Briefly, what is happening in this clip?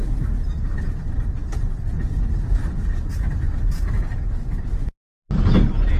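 Bus interior while driving: a steady low engine and road rumble with a few short knocks.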